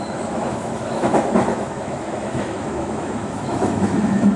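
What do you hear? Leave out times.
Kawasaki C151 MRT train heard from inside the carriage: the traction motor whine climbs steadily in pitch as the train gathers speed.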